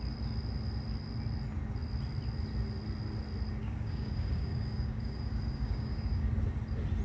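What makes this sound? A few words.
insect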